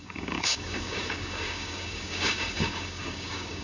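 A single sharp knock about half a second in, then soft handling noise over a low steady hum as a cot bed's spring mattress is lifted and lowered into the cot frame.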